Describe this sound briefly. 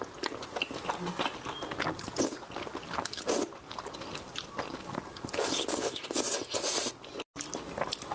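Close-miked slurping of thick noodles in spicy sauce, with wet chewing and mouth sounds between the slurps.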